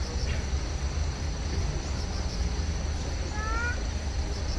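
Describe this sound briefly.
Outdoor ambience: a steady high-pitched insect drone with faint pulsed chirping, over a low rumble.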